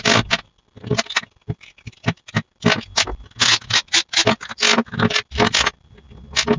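A quick, irregular run of short clicks and clacks: the plastic housing, screws and metal parts of a HiKOKI 36V cordless impact wrench being handled and taken apart on a bench.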